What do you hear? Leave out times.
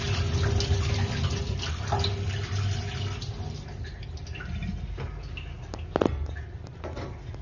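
Tap water running into a sink as dog bowls are washed by hand.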